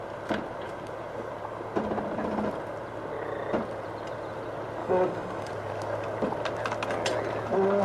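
Jeep Wrangler crawling slowly over a forest trail at low engine speed: a steady low engine hum, with scattered snaps and cracks of twigs and brush under the tyres. A voice calls out briefly twice in the second half.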